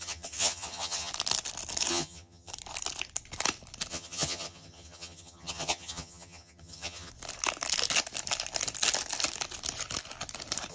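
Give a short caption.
Wrapper of a 2024 Bowman Baseball card pack being torn open and crinkled, with cards handled, a dense run of crackles and sharp clicks.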